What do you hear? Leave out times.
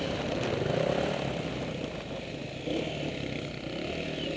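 Honda CRF230 dirt bike's single-cylinder four-stroke engine running under way on a trail ride, its revs rising and falling with the throttle.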